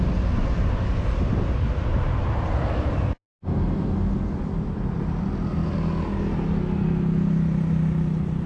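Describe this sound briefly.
Large tour buses passing along a road.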